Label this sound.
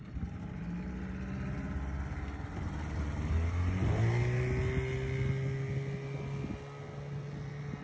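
outboard motor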